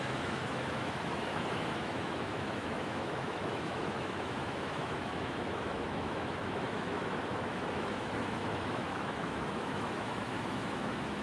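Steady rushing hiss of car traffic on a wet street, with tyres swishing through water.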